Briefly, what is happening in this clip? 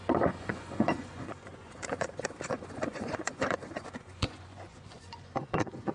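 Irregular knocks and clicks of heavy powder-coated steel bench legs being handled and fitted into the welded steel frame of a shooting-bench top.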